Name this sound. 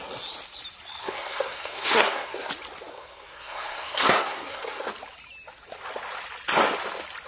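water splashing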